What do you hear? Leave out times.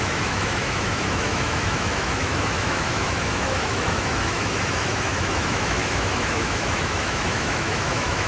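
Indoor artificial waterfall running: a steady, even rush of falling water.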